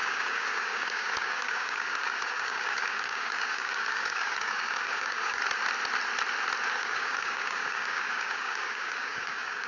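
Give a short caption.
A large audience applauding steadily.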